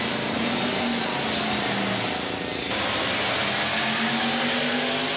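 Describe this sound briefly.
Race car engines running and revving at a drag strip.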